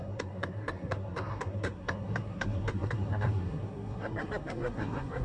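Blue Indian ringneck parakeet nibbling a fingertip, making a quick, even run of sharp beak clicks, about four or five a second, mixed with soft wavering mumbled chatter that thickens near the end.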